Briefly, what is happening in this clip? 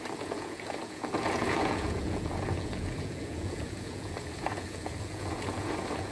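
Heavy wind-driven rain with a little hail coming down hard, a dense hiss of countless drops and small impacts.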